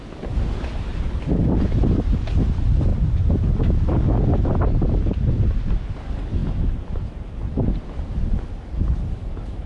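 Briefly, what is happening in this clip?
Street sound.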